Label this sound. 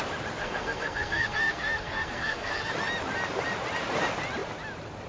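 bird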